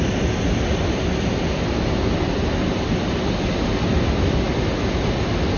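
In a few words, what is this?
wind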